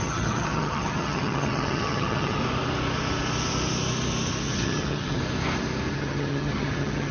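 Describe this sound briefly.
Pressure washer engine running steadily under the hiss of a high-pressure spray wand washing a gas station canopy.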